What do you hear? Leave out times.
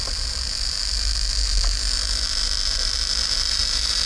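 Steady low electrical mains hum with a high-pitched whine from a power dimmer circuit driving a salt-water conduction load.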